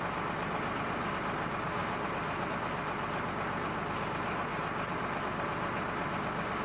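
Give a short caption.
Ford 3600 tractor's engine running steadily at a constant speed, heard close by.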